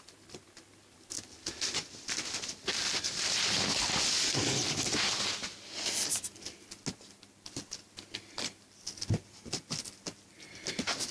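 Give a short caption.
Maine Coon cats tussling and rolling on a carpet over catnip bags: faint scattered taps and thumps of paws and bodies.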